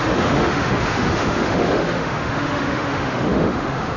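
Enduro dirt bike engines running under way on a rough dirt track, heard close from the rider's own bike, the revs rising and falling.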